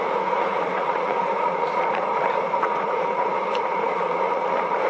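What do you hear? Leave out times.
Steady rush of wind and tyre noise on the microphone of a camera riding on a road bike at speed, broken by a few short knocks.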